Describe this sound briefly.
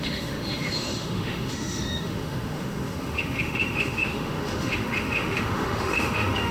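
Small songbirds chirping and singing.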